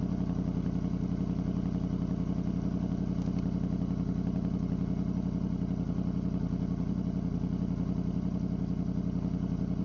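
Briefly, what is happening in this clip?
Honda VFR800 Interceptor's VTEC V4 engine running through a Two Brothers Racing exhaust, holding one steady pitch with no revving or gear changes.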